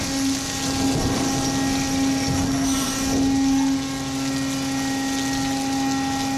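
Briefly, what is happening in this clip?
Ship's hydraulic crane running steadily as it hoists a workboat out of the sea: a constant mechanical hum and whine over wind and water noise.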